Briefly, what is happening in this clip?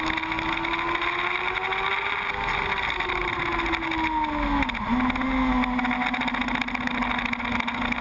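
2006 Yamaha YZF-R1 SP's inline-four engine running hard on track, heard from a camera mounted behind the windscreen. Its pitch rises and falls with the throttle.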